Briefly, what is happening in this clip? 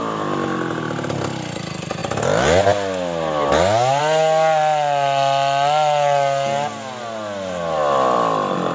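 Chainsaw cutting through the trunk of a fallen durian tree.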